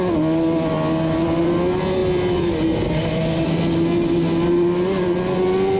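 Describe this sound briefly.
Kawasaki Ninja ZX-10R racing motorcycle's inline-four engine at race speed.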